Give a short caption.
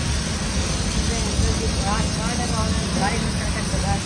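Pressure washer jet spraying water onto a motorcycle, with a steady low machine hum under a spray hiss.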